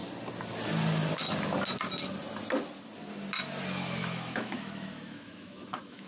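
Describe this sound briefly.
Clicks, knocks and scrapes of an old Makita electric hand planer's metal body and loose parts being handled and set down on a wooden workbench while it is taken apart. A motor hum in the background swells and fades a few times.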